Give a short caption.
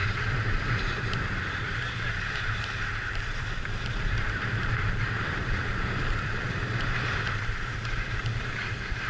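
Skis sliding over packed snow and wind rushing past a GoPro action camera during a downhill ski run.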